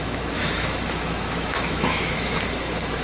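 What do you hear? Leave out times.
A few scattered small plastic clicks from a Chromebook keycap being pried and worked loose from its hooks with a small tool.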